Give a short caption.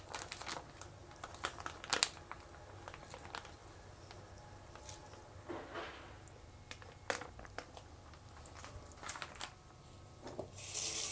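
Shredded taro dropping from a plastic bag into a pot of hot coconut milk and water, with small splashes, drips and plastic rustling.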